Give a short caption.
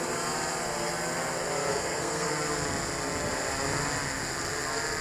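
Quadcopter drone's rotors buzzing, their pitch wavering up and down constantly.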